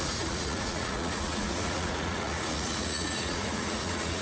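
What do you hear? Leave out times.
A loaded coal train's cars rolling past on steel wheels, a steady rumble with high-pitched wheel squeal coming and going.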